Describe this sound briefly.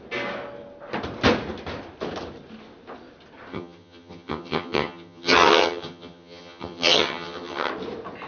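Foosball in play: sharp clacks and knocks of the ball against the plastic players, the rods and the table, with several much louder hits spaced through and lighter ticking runs in between.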